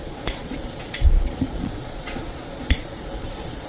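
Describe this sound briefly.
Kitchen clatter.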